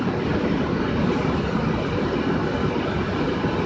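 Steady low rumble of a car idling, heard from inside its cabin.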